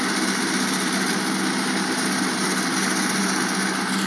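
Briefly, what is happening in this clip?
Tractor engine running steadily under load, driving a straw chopper that is chopping stubble and blowing it into a trolley.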